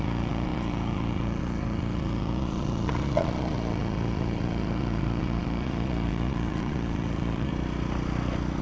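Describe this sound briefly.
A small engine running steadily, a constant motor drone.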